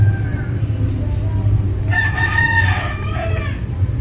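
A rooster crowing twice. The first crow trails off and falls in pitch within the first second. A second, longer crow comes about two seconds in. A steady low hum runs underneath.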